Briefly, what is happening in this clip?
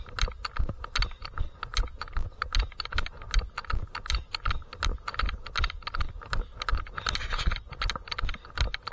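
Running footsteps on a hard surface with the knock and rub of a camera carried in the hand, beating in a steady rhythm.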